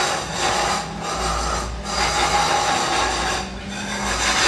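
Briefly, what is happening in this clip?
Woodworking tools rasping on wood.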